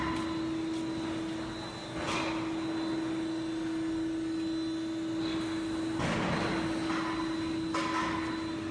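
Steady hum of CNC machine-shop machinery with a few clunks and knocks over it, the loudest a sharp knock about five and a half seconds in.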